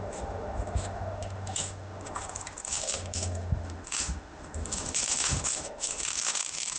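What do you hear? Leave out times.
Cosmetic packaging being handled and opened: scattered clicks and rustles.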